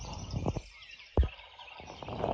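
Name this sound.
wild turkey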